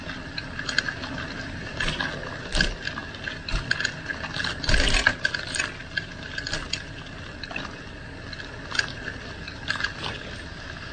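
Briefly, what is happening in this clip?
Bicycle riding along a road, rattling with irregular sharp knocks and clicks over a steady background noise.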